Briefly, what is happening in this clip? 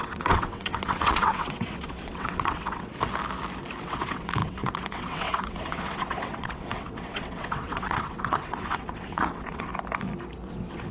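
Biting into and chewing a compressed brick of cornstarch.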